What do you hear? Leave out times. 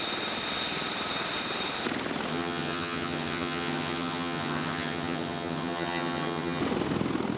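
V-22 Osprey tiltrotor running on deck with its proprotors turning: a steady heavy rotor noise topped by a high, even turbine whine.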